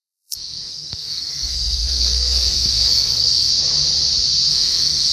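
Insects droning steadily at a high pitch, starting suddenly about half a second in after silence, with a low rumble underneath from about one and a half seconds in.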